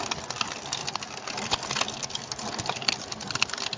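ReDeTec Protocycler's hand-cranked grinder, its steel cutter discs crunching and snapping 3D-printed plastic scraps. The sound is a dense, irregular run of sharp cracks and clicks.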